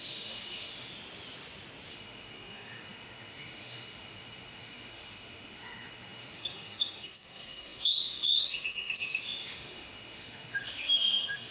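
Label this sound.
animal calls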